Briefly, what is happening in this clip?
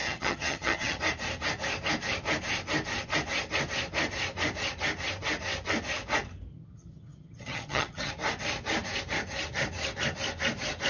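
A Wipro folding hand saw cutting through a wooden block with rapid, even back-and-forth strokes, the teeth rasping through the wood.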